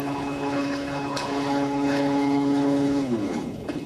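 Stepper motors of the 3D-printed Thor robot arm whining at a steady pitch as the arm moves, then gliding down in pitch and stopping near the end as the motors slow. A single click a little over a second in.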